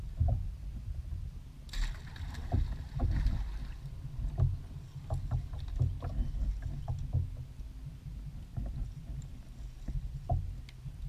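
Bowfishing shot at a common carp from a plastic kayak: a sudden burst of splash and hiss about one and a half seconds in, lasting about two seconds, as the arrow goes out and the line pays off the reel. Scattered knocks and clicks of the bow and reel against the kayak hull follow, over a low rumble.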